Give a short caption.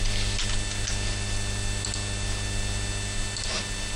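Computer mouse button clicks: about half a dozen sharp clicks, several in quick pairs, over a steady low electrical hum.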